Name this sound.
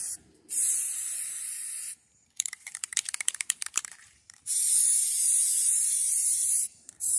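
spray paint can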